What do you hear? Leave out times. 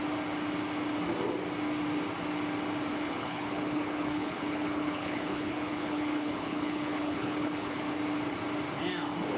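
Steady machine running noise: a constant low hum with an even whirring over it, typical of an electric motor drive.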